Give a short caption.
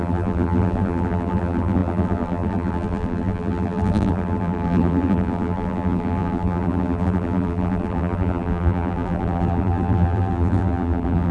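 Steady cab noise of a 2005 Ford Explorer Sport Trac driving at highway speed on a rain-wet road: its 4.0-litre V6 engine and tyres make a continuous hum with a low, even drone.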